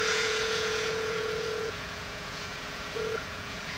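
Telephone ringback tone in a phone earpiece as a call rings out: one steady tone for about two seconds, then a short blip of the same tone about three seconds in.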